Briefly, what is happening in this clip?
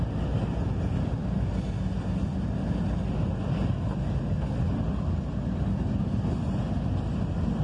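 Double-stack intermodal well cars of a freight train rolling past: a steady rumble and rush of steel wheels on rail.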